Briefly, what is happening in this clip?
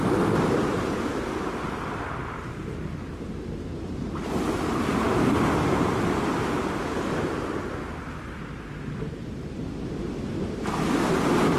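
Sea waves washing in among shoreline rocks.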